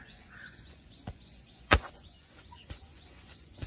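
Birds chirping in quick repeated calls that stop about half a second in, then four sharp knocks about a second apart, the loudest about two seconds in.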